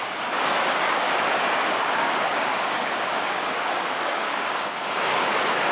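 Rushing water of a shallow, rocky river running over rapids: a steady, loud rush.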